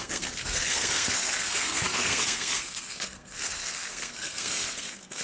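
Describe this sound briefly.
Clear plastic bag crinkling and rustling as hands unwrap a VR headset from it.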